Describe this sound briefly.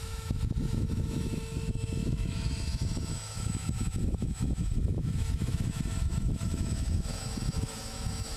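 Electric KDS 450 flybarless RC helicopter flying, its brushless motor and rotor giving a steady whine. The higher overtones swirl and shift as the helicopter changes height and distance.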